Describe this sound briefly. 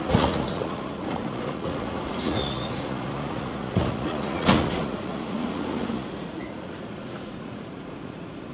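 Concrete mixer truck's diesel engine running close by, with several sharp air-brake hisses.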